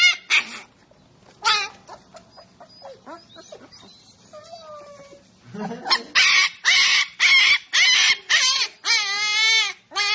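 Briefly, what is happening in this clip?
Siberian husky puppy crying out in short, high, wavering yelps in two runs. It ends with two longer wavering howls.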